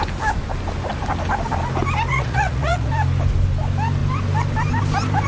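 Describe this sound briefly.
A litter of three-week-old Belgian Shepherd puppies whimpering and squeaking, many short high-pitched yelps overlapping throughout.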